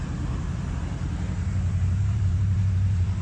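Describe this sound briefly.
A vehicle's engine running as it drives through floodwater, with water splashing and hissing against the body, heard from inside the cabin.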